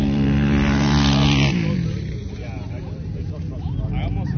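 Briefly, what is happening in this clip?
Dune buggy and sand rail engines running hard across open sand, their drone rising and falling in pitch as the vehicles pass.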